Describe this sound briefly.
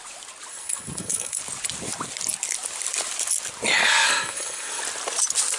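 Small stream trickling.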